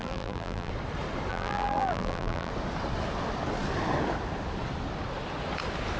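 Wind buffeting the microphone over the steady wash of small surf on a sandy beach.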